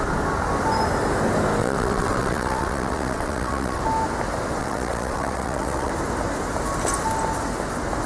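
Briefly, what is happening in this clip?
Steady city street traffic noise, an even rumble of passing vehicles.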